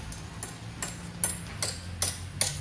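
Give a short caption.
Hammer striking wood, nailing a timber pergola beam to its wooden post.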